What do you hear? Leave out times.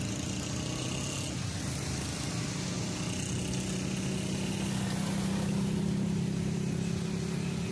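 Steady road-traffic noise: vehicle engines running with a continuous low hum and a broad rushing wash.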